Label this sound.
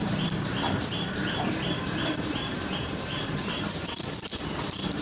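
fried snack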